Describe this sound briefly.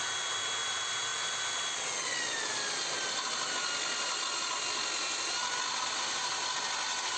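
Electric drill boring into a steel tractor frame rail, its motor whine sagging in pitch as the bit bites under pressure and climbing back as the load eases, several times over.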